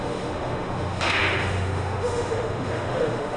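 Carom billiard balls clacking on a three-cushion table: one sharp clack about one and a half seconds in, with a fainter click early on.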